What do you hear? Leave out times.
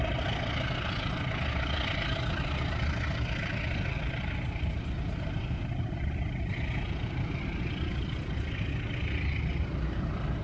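Diesel-hauled passenger train running away down the track: a steady rumble of wheels on rail and engine noise.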